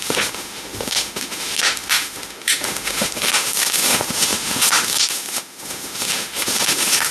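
Black plastic bubble-wrap mailer crinkling and crackling in irregular bursts as it is cut with scissors and then pulled open by hand.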